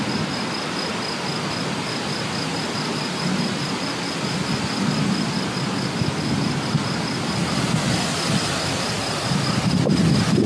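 Crickets chirping steadily, a fast, even pulsing trill over a soft hiss. Near the end a loud crackling, rumbling noise rises suddenly and drowns it out.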